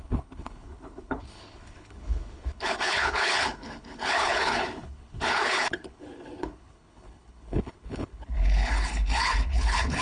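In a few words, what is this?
metalworking tools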